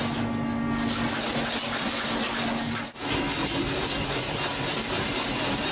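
Steady rush of running water with a constant machinery hum on a fishing boat's processing deck. There is a brief dropout a little over two and a half seconds in, after which the hum sits slightly higher.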